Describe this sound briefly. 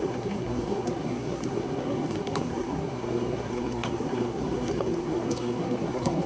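Steady low hum with a few faint, scattered wet clicks and smacks: mouth sounds of two-week-old Maltese puppies nursing and sleeping against their mother.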